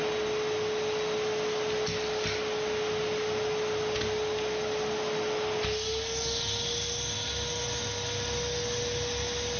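Rowenta drum vacuum cleaner running: a steady motor whine over the rush of suction through a clear plastic tube wand, with a few faint ticks. About six seconds in the sound shifts: the whine rises slightly and a deeper rush and a higher hiss join in.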